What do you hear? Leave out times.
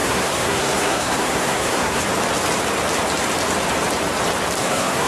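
Steady rain falling, an even wash of noise with faint drop ticks here and there.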